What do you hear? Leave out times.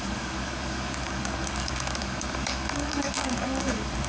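Stiff clear plastic blister packaging crinkling and crackling as it is handled and worked open, with scattered sharp clicks.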